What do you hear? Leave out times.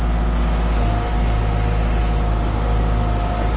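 Cat 306 mini excavator's diesel engine running steadily under load while it digs, heard from the operator's seat, with a whine that comes and goes several times over the steady engine note.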